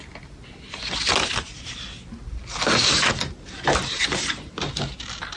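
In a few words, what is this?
paper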